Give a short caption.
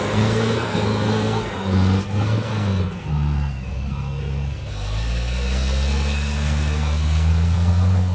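Off-road 4x4 engines revving up and down again and again under load, with the engine note changing abruptly a few times.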